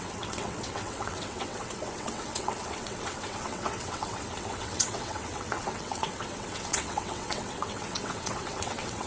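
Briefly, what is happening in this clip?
Dal makhani simmering in a pan, its thick liquid bubbling with many small, irregular pops of bursting bubbles.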